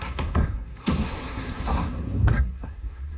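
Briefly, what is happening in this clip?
A large wall panel being carried and handled: irregular scraping, flexing and knocks.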